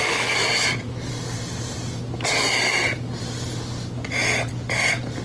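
A person breathing hard while blowing up a balloon by mouth: two long rushes of breath about two and a half seconds apart, then several shorter, quicker breaths near the end.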